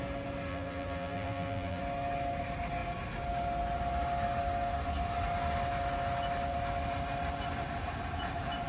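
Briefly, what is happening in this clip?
Haas TL-3 CNC lathe spindle turning its chuck at about 500 RPM: a steady whine over a low machine hum.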